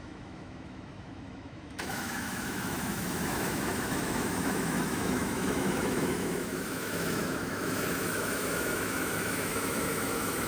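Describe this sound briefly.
Rug-cleaning machinery running steadily.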